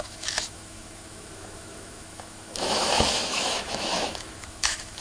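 Cardboard box being turned and slid on a wooden table: a scraping rustle lasting about a second and a half in the middle, with a sharp click near the start and another near the end.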